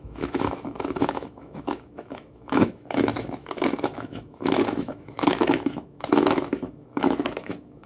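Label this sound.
hairbrush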